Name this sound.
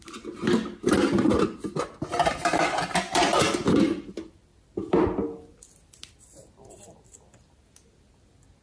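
plastic packaging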